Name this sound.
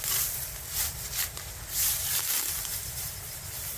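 scraping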